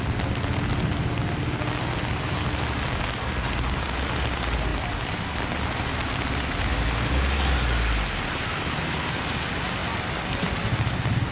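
Heavy rain falling and splashing on a wet street, a steady hiss, with the low rumble of passing traffic such as motorised tricycles and cars, swelling around the middle and again near the end.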